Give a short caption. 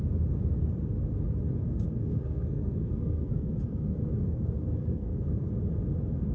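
Steady, loud rumble of an Airbus A319-132's IAE V2500 engines and airflow, heard inside the passenger cabin during departure.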